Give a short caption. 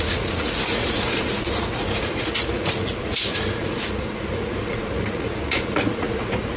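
Backing film being peeled off the double-sided tape inside an aluminium stair nosing: faint, scattered crinkles and small ticks over a steady low hum.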